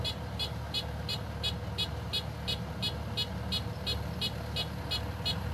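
Kubota DC-105X combine harvester running steadily, with a sharp high-pitched ticking repeating evenly about three times a second over the engine hum.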